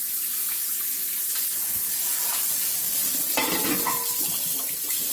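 Tap water running steadily into a stainless steel sink as whole pollock are rinsed under the stream. A few wet knocks and splashes of the fish being handled break through, loudest a little past the middle.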